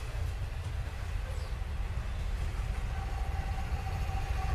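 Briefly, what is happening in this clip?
Double-stack container well cars rolling past with a steady, heavy rumble of wheels on rail and a few sharp clicks.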